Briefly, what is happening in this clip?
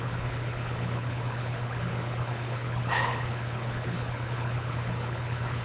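Steady low hum of background noise.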